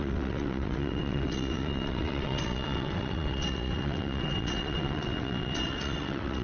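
A subway train rumbles through the station, with a steady high wheel squeal that sets in about half a second in. An acoustic guitar is strummed a few times over it.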